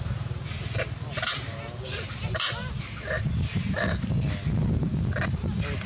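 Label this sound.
macaque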